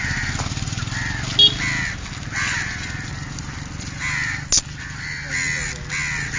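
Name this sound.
crow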